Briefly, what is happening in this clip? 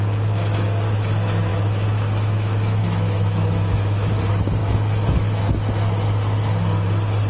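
International 1256 tractor's diesel engine running steadily under load, driving a New Holland 790 forage chopper as it picks up and chops a windrow of hay.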